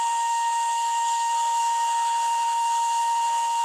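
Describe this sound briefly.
Steady single-pitch test tone with a hiss behind it, from a CB radio's speaker: the AM modulation tone of an RF signal generator, received and demodulated by a TTI multinorm CB set. The tone is peaked to maximum recovered audio during receive alignment, with the set now tuned for optimum.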